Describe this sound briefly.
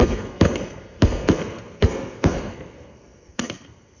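"Ghost" 200-shot consumer fireworks cake firing shot after shot.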